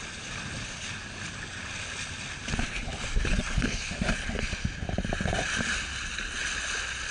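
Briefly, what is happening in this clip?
Boat moving over open water: a steady hum under a wash of wind and water noise.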